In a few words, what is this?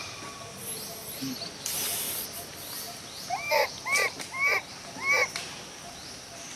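animal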